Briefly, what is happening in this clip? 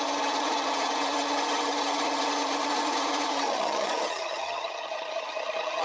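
A GT Power entry-level RC truck sound module playing its simulated truck engine through its small speaker.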